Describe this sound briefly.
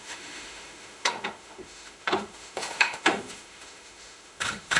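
Handsaw cutting reclaimed pine clamped in a bench vise.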